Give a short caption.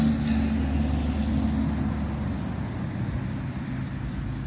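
A motor vehicle going past on a road.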